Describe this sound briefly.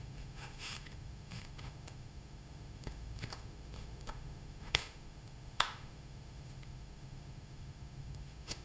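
Scattered light clicks of a plastic toy egg capsule being opened and handled, and soft sticky crackles of fingers scooping slime out of it.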